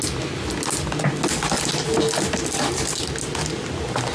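Trading-card hobby box being worked open by hand without a cutter: faint scattered crinkles and small taps of its cardboard and wrapping under the fingers.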